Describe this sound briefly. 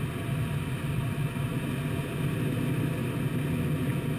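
Steady low rush of air streaming over the canopy and fuselage of a Twin Astir two-seat glider in flight, heard from inside the cockpit.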